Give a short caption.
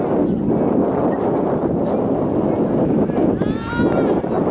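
Steady outdoor rushing noise on the camera microphone.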